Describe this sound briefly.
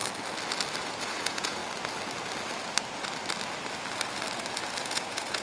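A small piece of all-weather fire-starter tinder burning with a low flame, crackling faintly with irregular small ticks over a steady hiss.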